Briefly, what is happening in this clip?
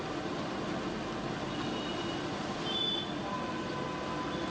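Steady roar of a large gas wok burner running at full flame under a wok of simmering gravy.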